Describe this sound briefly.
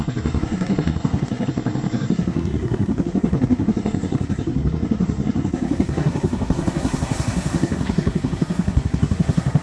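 MH-47G Chinook tandem-rotor helicopter hovering low: a loud, steady, rapid thumping of the rotor blades over the whine of the engines.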